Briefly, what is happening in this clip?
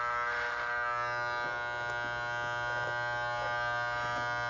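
Wahl electric hair clippers running with a steady buzz while cutting a mannequin's hair.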